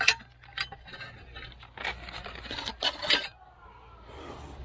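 Several sharp clicks and clinks of hard objects being handled and set in place, the loudest just after the start and another pair about three seconds in.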